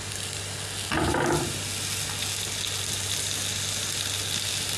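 Swede slices sizzling in olive oil in a griddle pan. About a second in, a halved sweet potato goes into the hot pan with a short thump and a louder burst of sizzling, and the sizzling carries on steadily after it.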